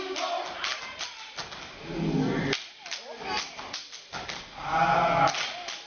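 Step team stomping and clapping on a stage floor, a fast run of sharp slaps and stomps. Shouted voices break in twice, about two seconds in and near five seconds.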